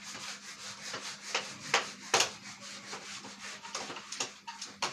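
Board eraser rubbed back and forth across a whiteboard in quick, uneven strokes, wiping off marker writing.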